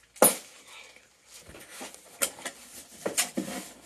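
Plastic packing and a cardboard shipping box being handled during unpacking: one loud short sound about half a second in, then several quieter short rustles and taps.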